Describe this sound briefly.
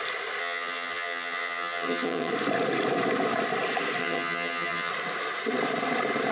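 Scuba diver breathing through a regulator underwater: four bubbling exhalations, with a short hiss of inhalation after each one, over a steady underwater hiss.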